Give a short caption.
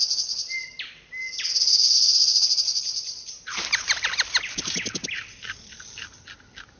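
A string of separate animal sound clips.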